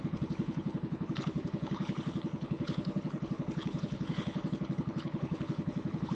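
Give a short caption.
Small engine of an outrigger motorboat running steadily underway, with a fast, even pulse.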